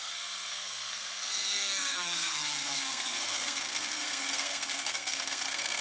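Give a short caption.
Angle grinder with a metal-cutting disc cutting into the sheet steel of an old oil tank.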